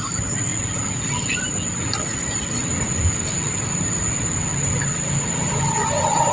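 Insects droning with a steady high-pitched whine, with a few faint brief chirps over it. Near the end a louder, noisier sound swells in.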